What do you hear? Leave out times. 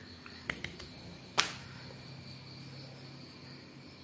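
Oiled wheat parotta dough being handled on a countertop.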